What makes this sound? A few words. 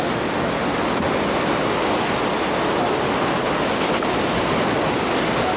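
surf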